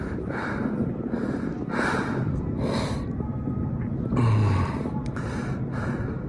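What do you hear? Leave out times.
A mountain biker breathing hard in quick, regular breaths over a steady bed of wind and trail noise.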